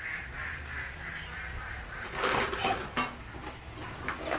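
Plastic feed basins and a plastic bag being handled and shifted: a few knocks and rustles from about two seconds in, the loudest just after that.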